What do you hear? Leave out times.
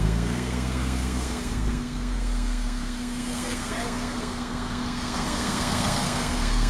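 Mazda Miata's four-cylinder engine revving up and down over and over as the car struggles for grip on summer tires in snow.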